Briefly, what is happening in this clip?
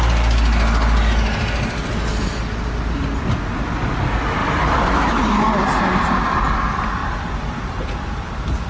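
Car on the move, heard from inside: a steady rush of road and wind noise.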